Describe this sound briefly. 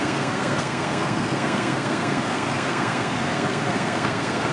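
Steady rushing hum of a commercial kitchen, like a ventilation hood fan running.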